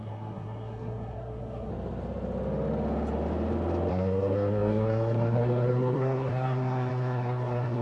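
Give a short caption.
The 2332 cc air-cooled flat-four of a 1960 VW Beetle, heard from inside the cabin as the car drives and accelerates.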